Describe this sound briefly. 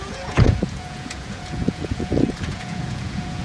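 Wind buffeting the microphone in a low, uneven rumble.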